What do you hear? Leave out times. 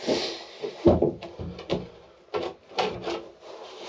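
Plywood pieces being handled and fitted: irregular wooden knocks, a few of them heavier, with rubbing and scraping between.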